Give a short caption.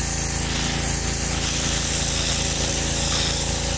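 Wilks USA TX625 petrol pressure washer running steadily: its 7 hp four-stroke engine under load beneath the hiss of the turbo nozzle's jet blasting onto concrete paving.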